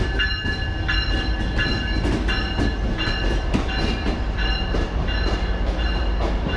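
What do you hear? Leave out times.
Passenger train pulling into a station platform.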